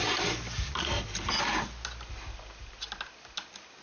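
Hard plastic toy parts being handled, unclipped and fitted together: a quick run of small clicks and rattles with brief rustles in the first two seconds, then fading away.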